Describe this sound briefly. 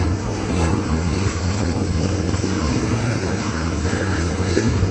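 Double-stack intermodal freight train's loaded well cars rolling past, a steady rumble of steel wheels on rail.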